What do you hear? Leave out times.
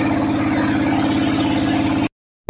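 Small boat's motor running steadily under way.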